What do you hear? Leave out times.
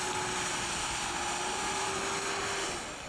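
Hyundai Terracan SUV engine running at steady high revs under load in deep water, its pitch creeping slowly upward.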